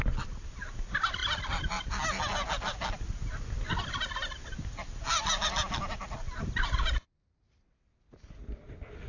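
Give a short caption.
A flock of domestic geese honking again and again, many calls overlapping, as they crowd around to be fed.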